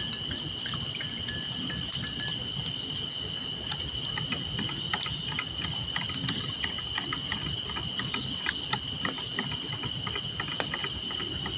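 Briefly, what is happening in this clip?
Chorus of crickets: a steady high-pitched chirring in several bands.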